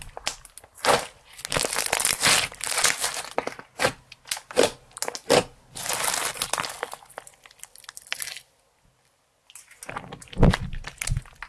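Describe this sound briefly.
Clear slime with makeup and glitter mixed in being squished and stretched by hand: irregular sticky clicks, crackles and pops in clusters, with a couple of brief pauses.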